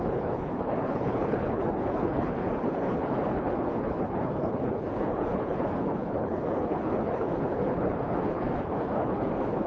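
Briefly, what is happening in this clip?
Steady rush of airflow over a hang glider in flight, buffeting a microphone mounted on the glider's frame.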